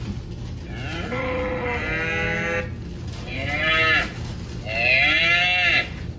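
Cow mooing three times: a long moo about half a second in, a short one, then a louder one near the end.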